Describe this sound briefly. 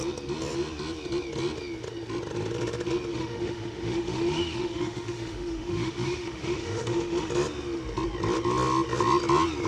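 Motorcycle engine running.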